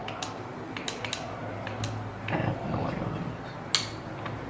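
Small plastic clicks and knocks from hands handling a camera flash unit, with one sharp click about four seconds in. A brief low, rough sound comes near the middle.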